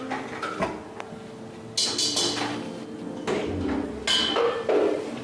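Metal scoop scraping and knocking against a stainless steel bowl as thick ice cream is stirred and scooped, in a run of irregular clinks and scrapes.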